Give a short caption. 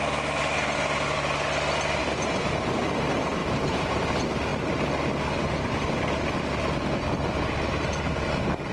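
Zetor tractor diesel engine running steadily under load while ploughing.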